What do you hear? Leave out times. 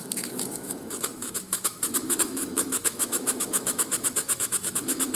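Hand-sanding the edge of a small hole in a laser-cut wooden engine part with fast, steady back-and-forth scraping strokes.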